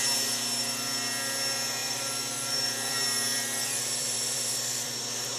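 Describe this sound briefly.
SawStop table saw running, a steady motor-and-blade whine.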